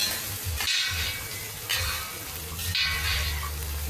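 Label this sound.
spatula on griddle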